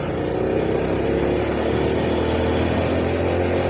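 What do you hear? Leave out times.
Motorcycle engine running under way, heard from the rider's own bike with road and wind noise.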